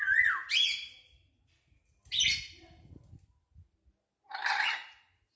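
Caged lory giving three loud, harsh squawks about two seconds apart, the first wavering up and down in pitch.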